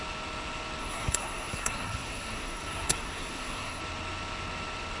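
Steady background hum with a thin high whine through it, broken by a few small sharp clicks, the sharpest about three seconds in.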